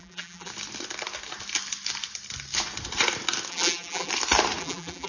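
Foil wrapper of a trading-card pack being torn open and crinkled by hand: irregular crackling, loudest through the middle seconds.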